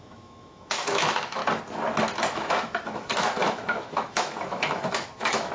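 Rod table hockey game in play: after a quiet start, a dense run of rapid clicking and clattering from the metal players, rods and puck begins suddenly about a second in and keeps going.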